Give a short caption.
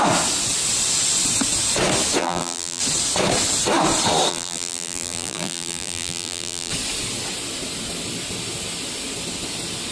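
Pneumatic impact wrench rattling in short bursts as it undoes the bolts around the crankshaft of a Kia Cerato engine block, in two runs of about a dozen bursts each, over a steady high hiss of compressed air.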